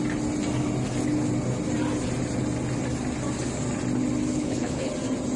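Steady hum of the store's refrigerated display coolers, with a low drone and a couple of held tones that fade in and out.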